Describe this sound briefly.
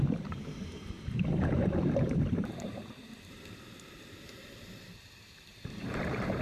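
Scuba regulator breathing heard underwater.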